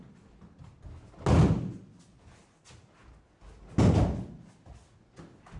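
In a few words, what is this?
body falling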